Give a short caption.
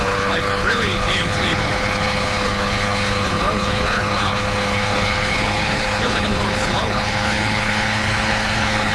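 2021 Ducati Panigale V4 SP's 1103 cc Desmosedici Stradale V4 engine on stock factory tuning, ridden hard.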